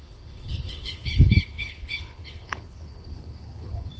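A small bird singing: a run of quick, repeated high chirps, several a second, for about two seconds, with a brief low rumble partway through.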